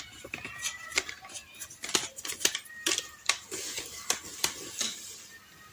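A quick, irregular run of light clicks and taps of small objects being handled, thinning out and stopping about five seconds in.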